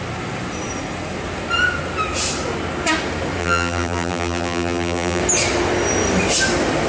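Heavy trucks and a bus running slowly up a steep climb: a steady low diesel engine drone that grows louder toward the end. Over it come several short hisses and brief high squeaks.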